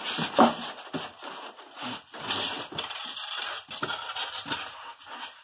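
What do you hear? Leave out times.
Styrofoam packing blocks squeaking, crunching and knocking against a cardboard box as they are pushed into place by hand, in irregular bursts.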